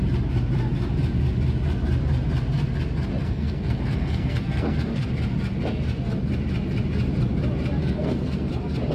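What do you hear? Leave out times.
Bangladesh Railway passenger coaches rolling slowly past along the platform as the train pulls out of the station, with a steady low engine drone running underneath.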